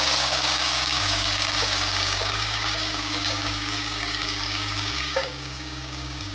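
Onion dropped into hot ghee with tempered cumin in a kadai, sizzling hard at once and then slowly easing off, with a drop about four and a half seconds in.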